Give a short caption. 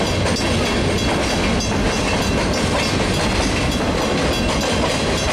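Freight train passing.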